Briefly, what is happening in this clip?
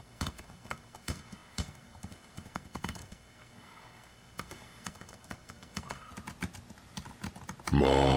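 Computer keyboard typing in irregular bursts of soft key clicks.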